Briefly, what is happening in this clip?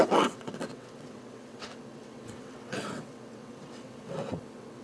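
Palm router with a roundover bit running.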